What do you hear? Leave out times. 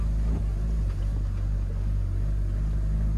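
Engine and road noise of a utility vehicle heard from inside its cab while driving: a steady low engine drone.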